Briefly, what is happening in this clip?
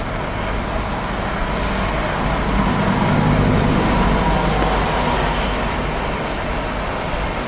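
Road traffic noise from passing motor vehicles.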